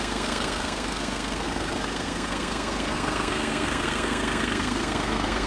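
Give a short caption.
Mercedes Actros 2545's 450 bhp Euro 6 diesel, a 12.8-litre straight-six, idling steadily.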